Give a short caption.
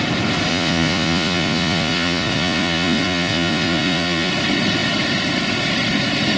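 Waterfall pouring steadily down a mossy rock face into a pool: a constant, even rush of falling and splashing water.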